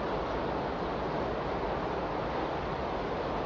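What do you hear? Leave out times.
Steady, unchanging rushing noise with no rhythm or pauses: the masking sound bed of a subliminal audio track.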